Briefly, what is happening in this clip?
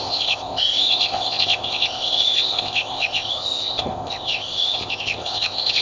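Dense, continuous high-pitched bird chirping, with many short calls overlapping one another, over a steady faint hum.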